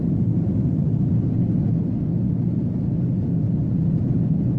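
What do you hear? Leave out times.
Steady low cabin noise of a jet airliner in its climb after takeoff: engines and rushing airflow heard from a window seat inside the passenger cabin.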